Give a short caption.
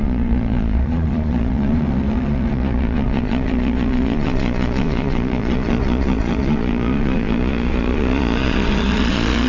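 Pro Stock turbo-diesel pulling tractor engines at close range: one tractor runs flat out at a steady high pitch.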